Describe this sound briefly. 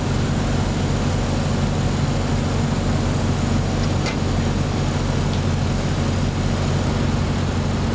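Mobile crane's diesel engine running steadily at constant speed during a steel lift, a continuous low drone.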